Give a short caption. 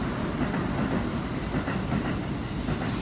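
Keikyu limited express (Kaitoku) train running through the station at speed without stopping: the steady noise of its wheels on the rails.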